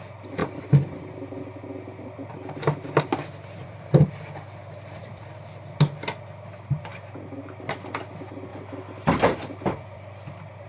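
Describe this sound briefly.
Handling noise of trading-card packaging: thick clear plastic card holders and a cardboard card box knocking and clicking on a tabletop as they are moved and opened.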